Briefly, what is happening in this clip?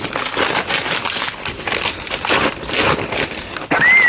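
Paper sack of Rapid Set concrete mix being torn open by hand: irregular crinkling and ripping of the heavy paper.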